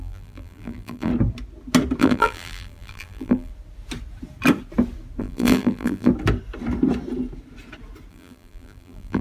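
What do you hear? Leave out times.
Hard plastic toy washing machine being handled, its ironing-board top gripped and moved.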